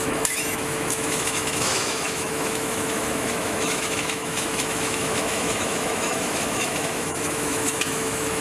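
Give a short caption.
CNC laser cutting head cutting holes and slots in a steel plate: a loud, steady hissing noise with a constant hum note underneath.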